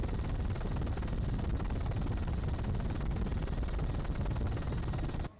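Helicopter rotor and engine noise, loud and dense with a rapid pulsing beat.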